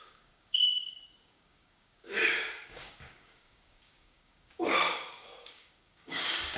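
A man's heavy, forceful exhalations from the exertion of a dumbbell workout: three loud breaths about two seconds apart. About half a second in there is a sharp click with a brief ringing tone.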